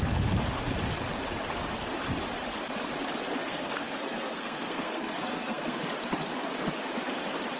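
River water rushing over a shallow, rocky rapid: a steady, dense hiss. A low rumble sits under it for the first couple of seconds, then drops away.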